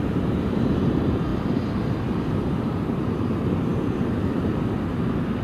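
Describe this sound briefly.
Boeing 777-300ER's GE90 turbofan engines running.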